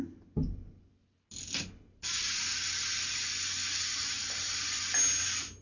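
Wind-up spring mechanism of a small plastic toy microwave whirring steadily for about three and a half seconds as its turntable spins, then stopping abruptly as the spring runs down. A soft knock and a short rustle come before it.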